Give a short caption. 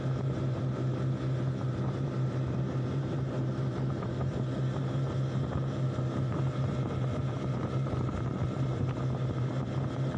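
Outboard motor of a small wooden boat running steadily at cruising speed, its pitch holding constant, with water rushing along the hull.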